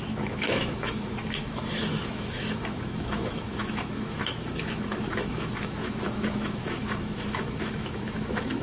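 Close-miked eating sounds of cheesy instant noodles: chewing and slurping with many small wet mouth clicks, and one sharper click about half a second in.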